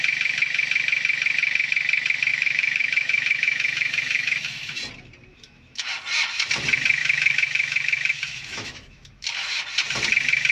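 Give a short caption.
Toyota 3L 2.8-litre four-cylinder diesel engine running with a steady diesel clatter, after a new timing belt has been fitted and the injection pump's seal problem fixed.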